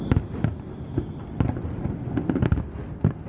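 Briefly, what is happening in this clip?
Fireworks display: aerial shells bursting one after another in a dense, irregular barrage, many sharp bangs and cracks over a steady low rumble.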